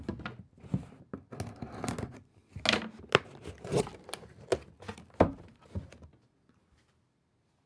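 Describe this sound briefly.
A cardboard product box being handled, turned over and opened by hand.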